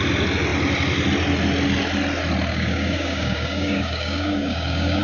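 Tractor diesel engine running steadily at an even speed, with a low, regular throb.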